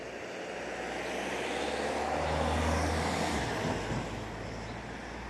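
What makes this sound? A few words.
car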